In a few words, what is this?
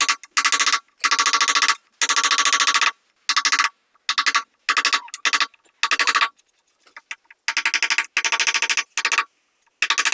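mallet and chisel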